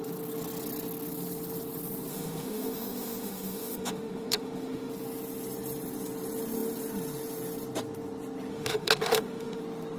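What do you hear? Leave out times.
Knife handle parts being handled on a wooden workbench: scattered light clicks and knocks of steel pins, a steel tang and wooden handle scales, over a steady background hum.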